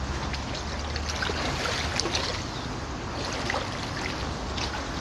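Small waves lapping and trickling against the hulls of moored wooden boats, with many little irregular splashes and drips.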